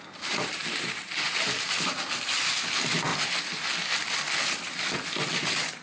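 Tissue paper crumpling and rustling as it is pulled off a wrapped coin capsule, with a few sharper crackles; it stops suddenly near the end.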